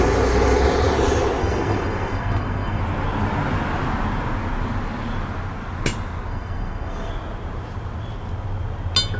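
Hand torch on a MAP gas cylinder hissing steadily, dying away about one and a half seconds in. A sharp click follows about five and a half seconds in, and near the end a metal rod clinks against a small steel dish with a short ring.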